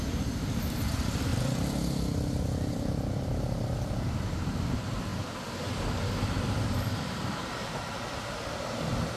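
A motorbike taxi running through busy city traffic, heard from on board: the engine and road noise make a steady, heavy low rumble.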